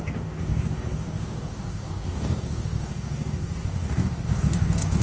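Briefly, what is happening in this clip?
Engine idling with a steady low rumble.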